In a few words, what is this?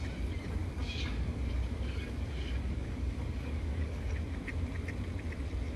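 waterbirds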